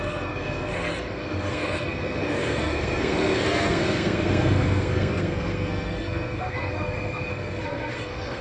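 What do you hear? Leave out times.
Electric hair clippers running with a steady hum while trimming short hair over a comb.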